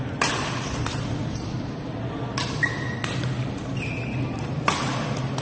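Badminton racket hitting a shuttlecock in overhead smashes: sharp cracks about every two seconds, coming in pairs, ringing briefly in a large hall.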